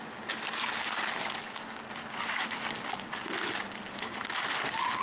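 Wood fire crackling while a stick rakes and pokes the hot embers and charcoal around a foil-wrapped fish, giving irregular crunching, scraping and crinkling clicks.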